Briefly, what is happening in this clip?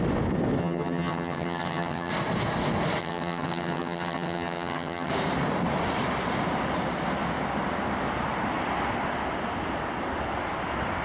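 Airbus A320 airliner's twin jet engines on final approach to land.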